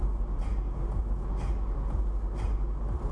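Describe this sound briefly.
Steady road and engine rumble inside a moving car, picked up by a dashcam.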